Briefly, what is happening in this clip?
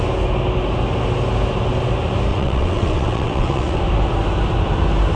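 Racing motorcycle engine running, a steady loud drone with a held tone that sags slightly in pitch.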